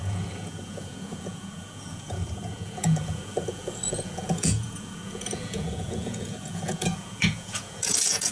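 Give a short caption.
Small clicks and metallic clinks from fly-tying tools being handled at the vise. There are a few isolated clicks.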